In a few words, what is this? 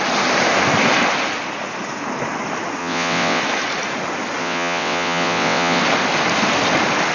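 ocean waves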